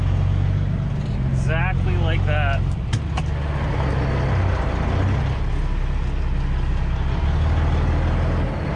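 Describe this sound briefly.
Semi truck's diesel engine running steadily at low speed, heard from inside the cab while the rig is manoeuvred slowly.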